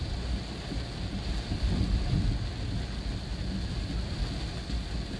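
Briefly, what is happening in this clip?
Heavy rain falling steadily on a moving vehicle, heard from inside the cab, with a low engine and road rumble under it.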